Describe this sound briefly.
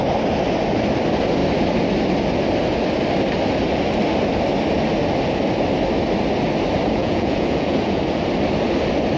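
River rapids rushing over rocks: a loud, even roar of whitewater that does not change.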